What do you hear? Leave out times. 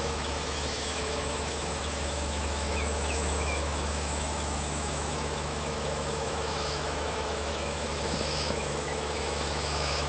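Steady high-pitched chorus of insects over a low steady rumble, with a few faint short chirps.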